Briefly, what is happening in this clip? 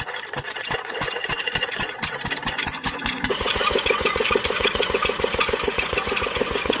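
Miniature diesel water-pump engine starting up and running with a fast, even chugging beat.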